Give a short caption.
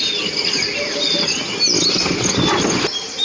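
Small birds chirping and twittering against faint woodland insect ambience.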